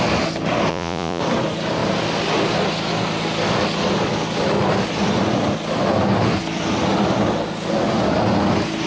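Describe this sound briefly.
Truck-mounted carpet cleaner's extraction wand running over carpet, its suction rising and falling with each stroke.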